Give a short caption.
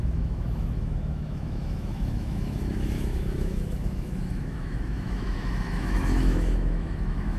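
Road traffic passing.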